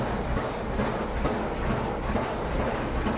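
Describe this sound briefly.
Crane engine running loud and steady, heard from inside the operator's cab, with a deep hum and a dense rattling clatter.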